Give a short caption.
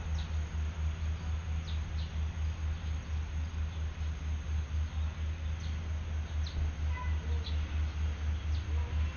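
Diesel railway engine running at idle with a steady, evenly pulsing low throb. Short bird chirps come now and then over it.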